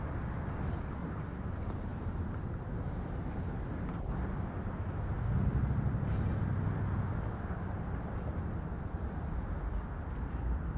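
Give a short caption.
New York City subway 2 train running, heard from inside the car: a steady low rumble and rattle of the car on the track.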